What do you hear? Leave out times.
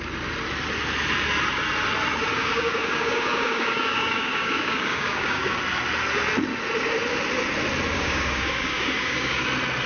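Handheld electric paint mixer (220 V) running steadily with its spiral paddle stirring paint in a metal can. Its motor whine wavers a little in pitch throughout.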